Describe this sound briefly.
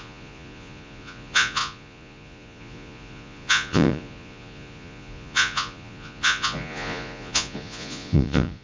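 Unloaded handgun being dry-fired and handled.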